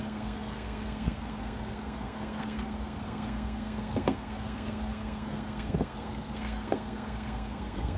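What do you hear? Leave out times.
A fishing boat's engine running steadily, a constant low hum over a rumble of wind and water.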